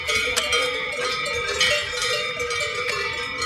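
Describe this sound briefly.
Swiss cow bells worn by a grazing herd of brown cows, many bells clanking and ringing together in an irregular, overlapping jangle as the cows move and graze.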